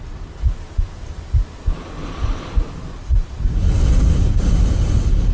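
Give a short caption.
Soundtrack of slow, heavy breathing.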